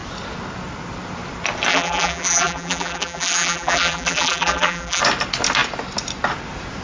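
Tiny plastic miniature food and bottle toys clicking and clattering against each other as a hand rummages through a pile of them on a wooden floor. It is a quick cluster of small rattles with one louder clack partway through.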